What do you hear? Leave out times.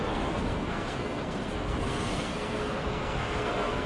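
Street traffic noise heard while riding a bicycle between cars, vans and a bus, with a steady rush of wind on the microphone.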